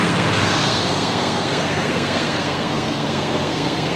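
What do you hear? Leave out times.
De Havilland Canada DHC-4 Caribou's twin radial piston engines and propellers during a short-landing rollout on a dirt strip.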